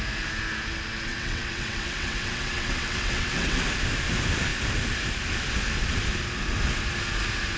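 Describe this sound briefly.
Ski-Doo snowmobile engine running steadily under way, heard from the rider's seat over a steady rush of air noise. The engine note climbs slowly.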